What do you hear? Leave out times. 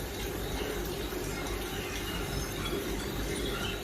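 Kitchen tap running steadily into a steel sink as dishes are rinsed by hand.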